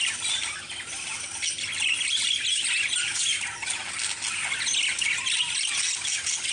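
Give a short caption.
A small flock of caged budgerigars chattering together: a continuous stream of quick, high chirps and warbles from several birds at once, with no pause.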